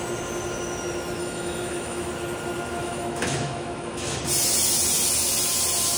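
Steady machine hum of a powered-up Citizen L12 CNC Swiss lathe, with several steady tones in it. A short hiss comes a little past halfway. About two-thirds of the way through, a loud steady hiss starts and goes on to the end.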